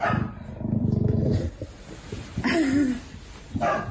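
English bulldog growling and grumbling in several bouts. The longest is a low, rough growl about a second in, and a higher call that rises and falls comes near the end.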